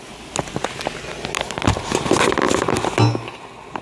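Plastic instant-noodle packaging crinkling and crackling as it is handled close to the microphone. The crackles build to a dense run about two seconds in and end with one sharp knock just after three seconds.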